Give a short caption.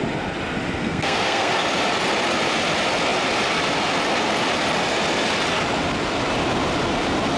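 Steam-hauled passenger train behind A1 Pacific 60163 Tornado passing close by: a loud, steady rush and rumble of coach wheels on the rails.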